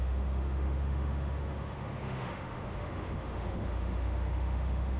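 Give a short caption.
Volvo VNL860 semi truck's diesel engine heard from inside the cab, a heavy low drone as the truck pulls away and picks up speed, swelling and easing in several waves as it works up through the gears.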